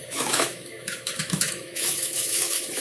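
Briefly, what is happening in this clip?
Crinkling and rustling of small plastic bags and cardboard toy boxes being opened by hand, with scattered light clicks.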